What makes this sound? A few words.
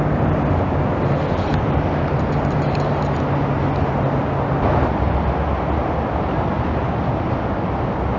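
traffic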